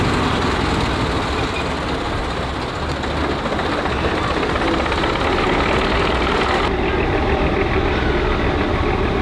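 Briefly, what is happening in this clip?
Small shunting locomotive running along the track close by, a steady rumble and rail noise that builds and holds.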